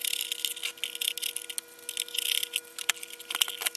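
Scraping, rubbing and a few sharp clicks of a plastic oscilloscope case being gripped and pulled at by hand. The case does not come free: it is still held by two hidden screws.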